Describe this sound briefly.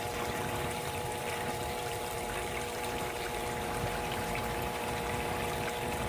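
Water running and trickling steadily in a garden koi pond, over a steady hum.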